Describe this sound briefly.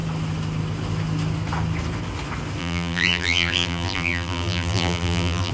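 Budgerigars chirping in a breeding cage: short, scattered chirps.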